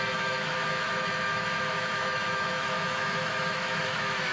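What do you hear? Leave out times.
Small electric meat grinder running steadily, its motor whining while it grinds wild hog meat and maple bacon into sausage, the pitch shifting slightly a few times.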